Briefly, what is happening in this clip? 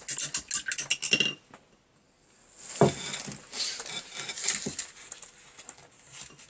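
Paintbrushes and small hard art supplies clinking and clattering on a cluttered work table as they are picked up and handled, in several bursts of clicks with short quiet gaps between.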